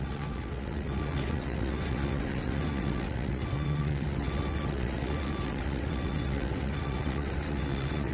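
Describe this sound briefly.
Heavy truck diesel engines running steadily.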